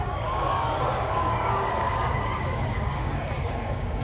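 Stadium crowd in the stands, many overlapping voices talking and calling out with no band playing.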